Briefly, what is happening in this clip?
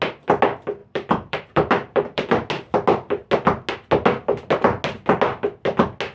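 Zapateo footwork in heeled boots: the 'Bonito' mudanza of Argentine folk zapateo, a rapid, even run of heel stamps and sole scrapes, seven strikes to a bar in chacarera time.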